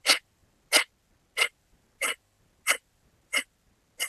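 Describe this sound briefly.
Kapalbhati breathing.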